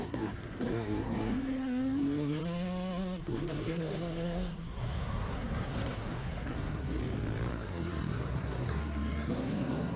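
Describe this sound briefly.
Yamaha YZ125's 125 cc two-stroke single-cylinder engine revving hard while ridden, its pitch climbing through each gear and dropping again at the shifts and when the throttle is rolled off.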